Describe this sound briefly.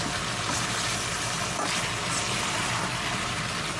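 Green tomato pieces frying in a metal pan with a steady sizzle while a spatula stirs them, scraping against the pan.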